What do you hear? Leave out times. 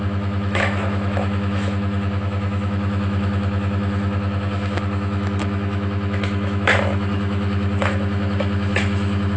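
Scattered plastic clicks and knocks from a kitten batting the balls around a plastic ball-track cat toy, one sharper knock late on. Under them a steady, low machine-like hum drones throughout.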